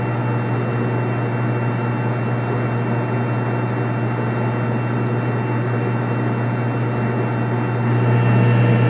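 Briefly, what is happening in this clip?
Precision Matthews PM-1440GT metal lathe running while facing and turning down a chunk of drawn-over-mandrel steel tubing: a steady hum and gear whine.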